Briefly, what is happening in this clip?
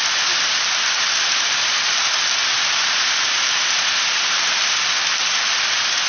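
HO-scale model freight trains rolling along the layout's track.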